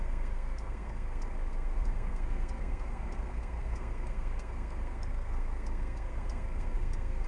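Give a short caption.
Steady low rumble of a road vehicle driving.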